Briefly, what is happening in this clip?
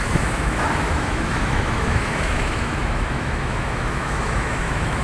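Steady road traffic noise from a street close by, an even rush of passing vehicles.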